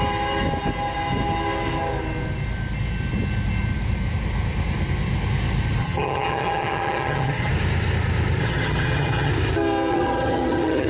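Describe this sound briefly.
CN diesel freight locomotive's air horn sounding three blasts as the train approaches and passes, the last the longest and loudest, over the steady rumble of the locomotive and rolling freight cars.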